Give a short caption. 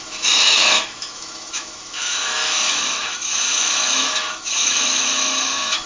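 Turning tool cutting a small spindle finial on a running wood lathe, taking it down towards final thickness.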